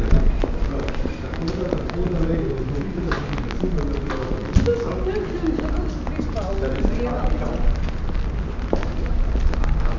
Stari trg, Ljubljana - raindrops on umbrella, walking downtown streets in Ljubljana
Ljubljana, Slovenia, 4 March 2015, ~18:00